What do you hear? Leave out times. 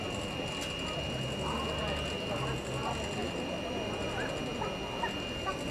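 Electric beater running steadily, beating egg until it firms up, under a low murmur of crowd chatter.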